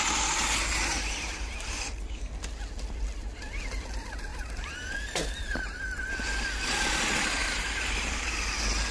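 Small electric radio-controlled snow vehicles driving through snow. A motor and gear whine rises and falls, over a noisy rush of churning snow that swells at the start and again near the end. A single sharp click comes about five seconds in.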